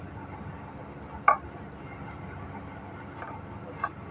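Mashing boiled potatoes with a flat plastic tool in a glass baking dish. There is one sharp tick about one and a half seconds in, as the tool knocks against the glass, and two fainter ticks near the end.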